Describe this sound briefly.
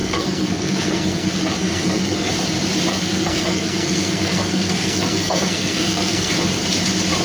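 Vegetables and pork sizzling as they stir-fry in a wok over a gas flame, a spatula stirring and tossing them, with a few sharp knocks of the spatula against the pan.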